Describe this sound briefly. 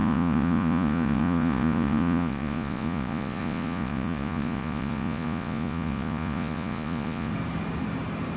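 Haas TM-1 CNC vertical mill running with a steady machine hum and whine.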